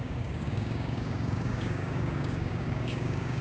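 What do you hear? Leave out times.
Steady low rumble of road traffic across the city, with a few faint ticks scattered through it.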